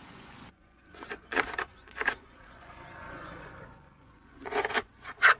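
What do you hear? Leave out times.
Knife chopping fresh mint leaves on a flat metal plate: sharp knocks of the blade striking the metal, in short groups with pauses between them.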